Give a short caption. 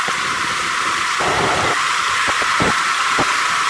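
Steady outdoor hiss with a few faint, scattered clicks.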